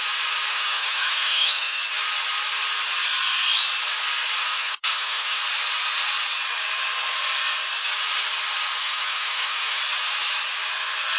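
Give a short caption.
Belt grinder grinding a steel knife blade held in a bevel jig against the running abrasive belt: a steady, even hiss, with two brief breaks.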